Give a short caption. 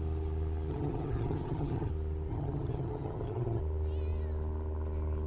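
A steady engine drone with a strong low hum, its pitch drifting slowly up and down, with birds chirping above it now and then.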